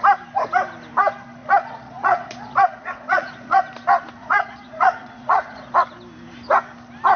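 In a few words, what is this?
dog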